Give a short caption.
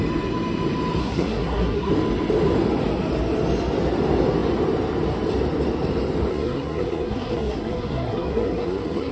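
New York City subway train running, a steady low rumble of steel wheels on rail that slowly eases.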